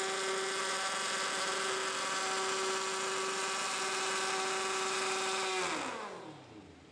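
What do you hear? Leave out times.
Modified riding lawn mower engine at full throttle pulling a weight-transfer sled under load, held at high, steady revs.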